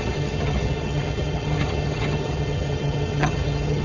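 Small hand screwdriver turning a screw into a Titanium PowerBook's metal base plate: faint, scattered ticks, with a louder click about three and a half seconds in and a sharp click near the end.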